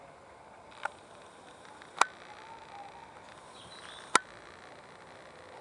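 Three sharp clicks, about one, two and four and a half seconds in, the last two the loudest, over a faint steady outdoor background.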